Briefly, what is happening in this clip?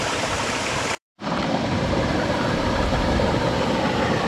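Stream water rushing over rocks, a steady wash.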